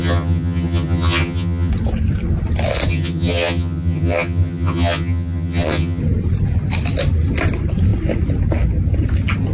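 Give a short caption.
Close-miked chewing and biting of rice and tomato stew eaten by hand: wet mouth clicks and scattered crunches over a steady low background hum.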